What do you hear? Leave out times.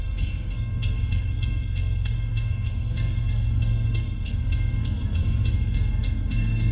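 Iowa Interstate GE ES44AC diesel locomotive approaching with a low engine rumble, sounding its air horn.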